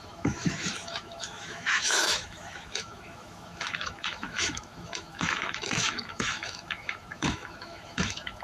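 Eating by hand from a plastic food container: small clicks and crackles of fingers and food against the plastic, with chewing. About one and a half seconds in there is one short, loud, breathy hiss.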